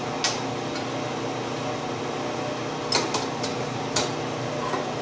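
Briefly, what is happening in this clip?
Sharp metal clinks of a steel wrench on nuts, threaded rod and the steel elevator frame as the nuts are tightened.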